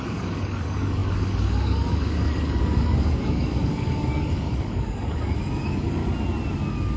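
Heavy machinery running steadily, with faint whining tones that slowly rise and fall.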